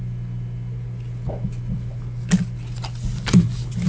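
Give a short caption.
Trading cards being handled and tapped on a tabletop.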